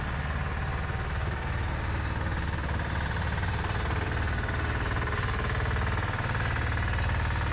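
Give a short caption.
Heavy truck diesel engine running steadily with a fast, even chugging, driving a truck-mounted loading crane that is lifting concrete slabs with a vacuum lifter.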